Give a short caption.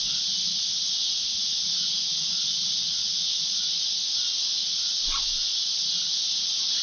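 Steady chorus of insects at dusk, an even high-pitched hiss.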